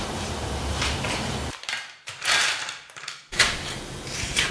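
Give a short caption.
Food-prep sounds on a wooden chopping board: scattered scrapes and knocks of a metal spoon and a kitchen knife working through watermelon and limes, over a steady low hum.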